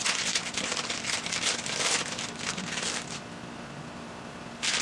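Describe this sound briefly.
Thin plastic wrappers of individually wrapped American cheese slices crinkling as they are peeled off by hand, in repeated bursts with short pauses between.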